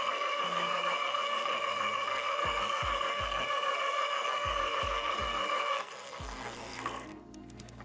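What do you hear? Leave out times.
The Bafang 750 W rear hub motor of an electric fat-tire bike whining under throttle.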